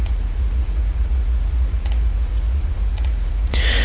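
Computer mouse clicking a few times, spaced apart, over a steady low hum.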